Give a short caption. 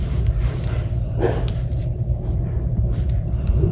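Hands pressing and sliding strips of patterned cardstock paper into place on a glued panel.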